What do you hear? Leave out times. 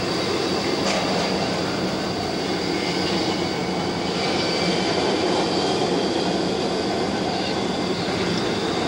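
Boeing 727-200 freighter's three JT8D turbofans running at taxi power, a steady jet whine over a rushing noise.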